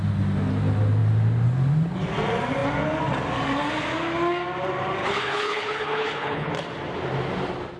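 Straight-piped Novitec Ferrari 812 Superfast's V12 idles with a steady low drone. About two seconds in it pulls away, its pitch climbing as it accelerates, then fades near the end.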